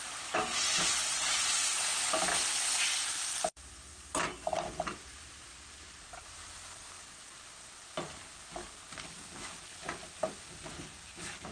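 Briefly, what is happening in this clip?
Chopped vegetables frying in hot oil in a stainless steel pan, a steady sizzle, while a wooden spoon stirs them with scattered clicks and knocks against the pan. The sizzle jumps abruptly louder or quieter several times.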